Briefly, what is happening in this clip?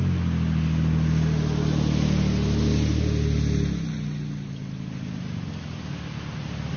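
Pickup truck engines under throttle as the trucks drive through a shallow creek, with water splashing and rushing around the tyres.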